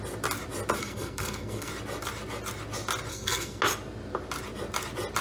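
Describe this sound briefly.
Chef's knife chopping garlic cloves on a wooden cutting board.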